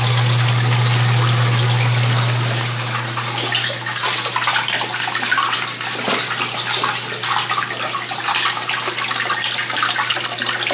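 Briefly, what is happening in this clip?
Water trickling and splashing as it runs down the aquarium's overflow drains into the sump, over a steady low hum from the submersible return pumps.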